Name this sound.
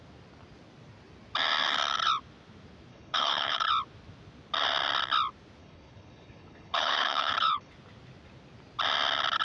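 kingfisher chicks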